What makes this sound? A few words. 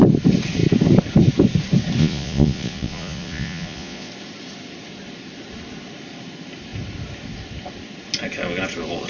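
wind noise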